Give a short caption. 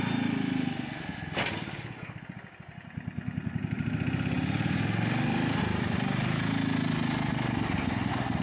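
Small engine of a vintage Springfield garden tractor running as the tractor is driven.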